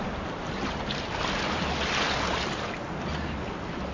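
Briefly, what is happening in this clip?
Rough ocean waves washing and splashing around a kayak, with wind rumbling on the microphone.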